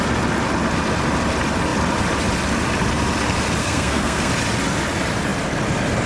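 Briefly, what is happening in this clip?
Steady engine and road noise heard inside the cabin of a moving car.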